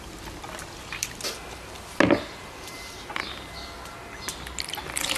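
A few light knocks and clinks of cooking utensils, with one sharp knock about one and a half seconds in, then liquid starts pouring in a steady stream near the end.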